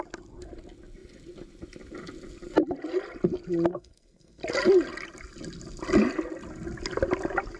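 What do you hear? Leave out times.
Seawater heard through a camera held underwater: muffled sloshing and gurgling, with frequent knocks and clicks and a steady hum underneath.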